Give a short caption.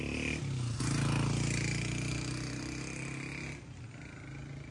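Steady road-traffic rumble.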